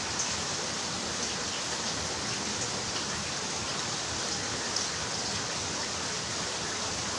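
Steady rain falling on garden foliage and stone paths, an even hiss with a couple of louder drops.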